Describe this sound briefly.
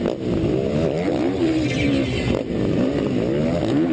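Motocross bike engine heard from the bike itself, revving hard and falling away again and again as the rider works the throttle and gears around the track.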